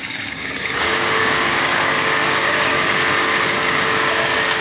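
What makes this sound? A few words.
motor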